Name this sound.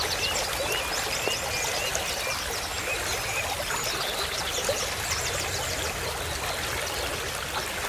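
river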